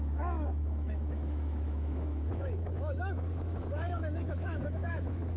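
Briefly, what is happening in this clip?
Outboard motor driving a small plastic boat: a steady low engine hum under water and wind noise.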